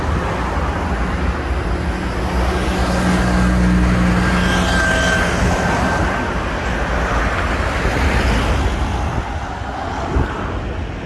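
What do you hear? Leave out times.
Road traffic on a multi-lane highway: a continuous rumble of cars and tyres.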